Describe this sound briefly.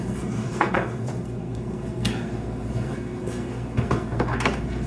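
Scattered short clatters, knocks and rustles of someone moving about and handling objects, about seven in all, over a steady low hum.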